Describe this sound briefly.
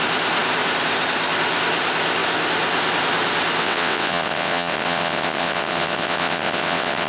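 Steady, loud drone of running machinery, engine-like, with a constant low hum.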